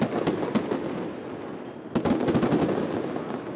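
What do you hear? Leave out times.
Aerial fireworks shells bursting overhead in rapid pops and bangs.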